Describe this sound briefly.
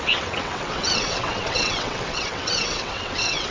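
Small songbirds chirping and singing in quick, high, repeated phrases over a steady background hiss. The recording changes abruptly several times.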